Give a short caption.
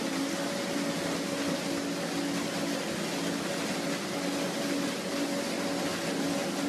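Steady rush of water and small fish pouring from a pipe into a ship's fish tank, over a steady low machinery hum.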